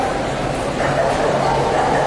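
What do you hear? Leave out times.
Dogs barking and yipping amid indistinct crowd chatter in a large hall, over a steady low hum.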